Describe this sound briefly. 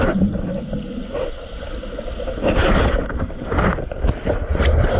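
Underwater sound of a diver breathing through a regulator.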